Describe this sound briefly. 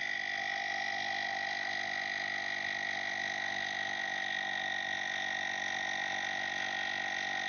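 Woscher i6 portable tyre inflator's compressor running steadily as it pumps air into a motorcycle tyre: an even mechanical buzz with a steady high whine over it.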